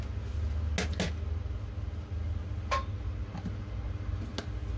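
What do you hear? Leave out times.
Scattered sharp plastic clicks and knocks from handling a PVC pipe fitting with a 3D-printed iris valve fixed into it, over a low steady hum.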